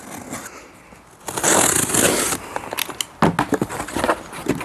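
Packing tape on a cardboard box slit with a utility knife: one long tearing scrape from about 1.5 s to 2.3 s in, followed by a run of sharp clicks and knocks as the cardboard flaps are pulled open.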